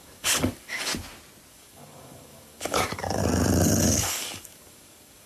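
Dog growling in play: two short sharp noises about half a second in, then a louder growl starting about three seconds in and lasting over a second. It is a mean-sounding play growl, not aggression.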